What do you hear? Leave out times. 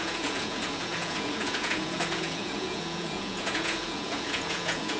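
RepRap Huxley 3D printer mid-print: its stepper motors whir and buzz as the print head and bed move.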